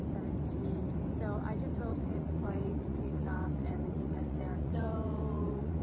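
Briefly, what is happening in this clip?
Steady roar of a Boeing 737 airliner's cabin in flight, with a woman's voice talking quietly over it.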